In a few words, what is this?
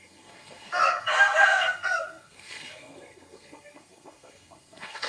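rooster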